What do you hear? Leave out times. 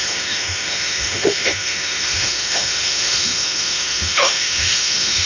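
Fish frying in oil with a steady sizzle. A few sharp clinks of a metal spoon or utensil on dishes.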